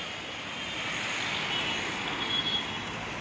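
Steady street traffic noise: the even rumble and hiss of passing road vehicles.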